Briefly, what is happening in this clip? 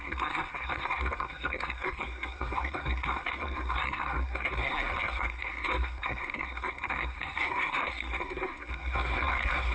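Wind rumble on a mast-mounted camera above a small sailing dinghy, with frequent short knocks and rattles from the mast and rigging.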